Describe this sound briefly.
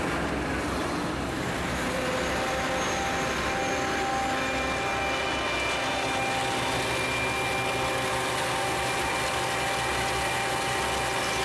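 Rhaetian Railway rotary snow blower Xrotmt 95403 at work, its twin cutter drums turning and throwing snow: a loud, steady mechanical din over a low rumble, with several steady whining tones held throughout.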